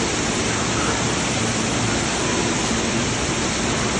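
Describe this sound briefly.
Floodwater pouring from a subway station ceiling in a heavy cascade onto the platform edge and tracks: a loud, steady rush of falling water. Under it, a faint hum from a subway train pulling into the station.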